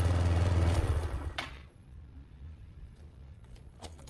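Yamaha Mio i 125 scooter's fuel-injected single-cylinder engine idling, then dying out about one and a half seconds in: the engine stalls at idle, the fault being cured by adjusting the idle. After it stops, only a low hum and a few light clicks remain.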